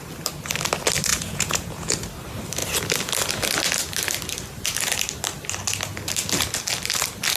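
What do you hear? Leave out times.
Foil wrapper of a Pokémon card booster pack crinkling in irregular bursts as it is worked and picked at by hand: a stubborn pack that won't tear open.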